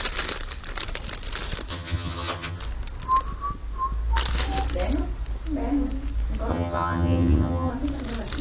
Spinat an der Brückenstr
Spinat leider keine
Berlin, Germany, 6 February 2010